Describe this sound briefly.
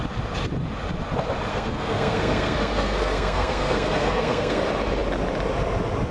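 Double-deck regional train passing close by.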